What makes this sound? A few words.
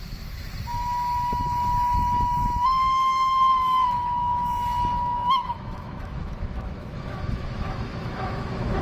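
train horn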